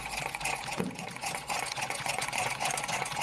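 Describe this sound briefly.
Small homemade can-built Stirling engines running on tea-light heat: their wire crank linkages and flywheels make a fast, steady mechanical clatter.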